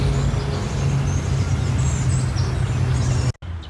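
A steady low outdoor hum with birds chirping high above it, cut off abruptly near the end.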